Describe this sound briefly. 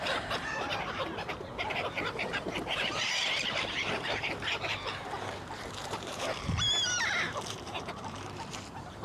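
A flock of park ducks and other waterfowl calling and squabbling over bread, in many short harsh calls.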